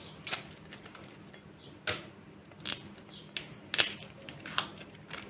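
Dry, papery garlic skin crackling and rustling as a garlic clove is peeled by hand over a plate of loose onion and garlic peel. The sound is irregular crisp crackles and clicks, about a dozen of them.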